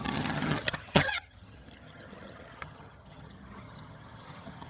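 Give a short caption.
Skateboard on concrete: wheels rolling with loud scraping stretches, and sharp clacks as the deck and trucks hit the ground and the ledge, several times.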